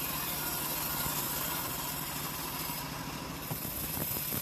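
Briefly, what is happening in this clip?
Home-built band sawmill running steadily, its drive humming as the band blade rips through teak boards with a changing hiss.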